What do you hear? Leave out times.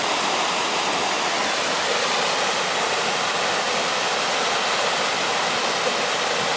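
Partly iced-over waterfall, water still pouring down through the ice in a steady rush.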